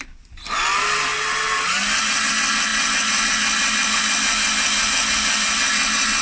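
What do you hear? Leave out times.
Battery drill spinning a motor armature, with a hand file held against the copper commutator to skim off corrosion and carbon-brush tracks.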